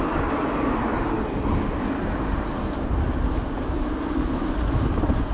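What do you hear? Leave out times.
Steady rolling noise of a bicycle ridden at speed on a paved path. Wind buffets the microphone with a low rumble, and the tyres keep up a steady hum.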